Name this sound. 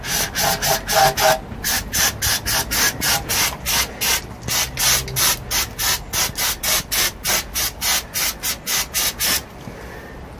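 spray can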